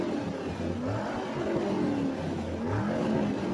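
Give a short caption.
Car engine revved again and again, about four blips, each one rising in pitch and falling back to a low rumble.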